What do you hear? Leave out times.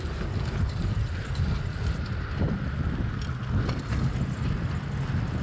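Wind buffeting the microphone of a camera riding on a moving bicycle: a steady low rumble, with a few light knocks along the way.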